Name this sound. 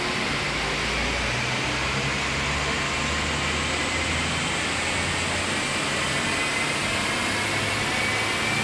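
car engine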